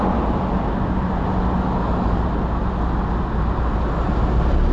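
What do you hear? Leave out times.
A car driving: steady road and engine noise that swells and eases a few times.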